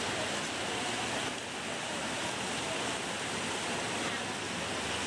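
Heavy rain pouring down, a steady loud hiss with no let-up.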